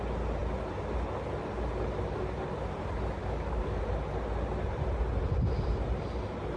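Steady low rumbling background noise, with a single brief thump about five seconds in.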